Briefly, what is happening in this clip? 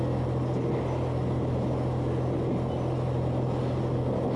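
Interior running sound of a JR Hokkaido H100 diesel-electric railcar, recorded above its powered bogie: a steady low drone from the diesel engine and drive under a rumble of wheels on rail.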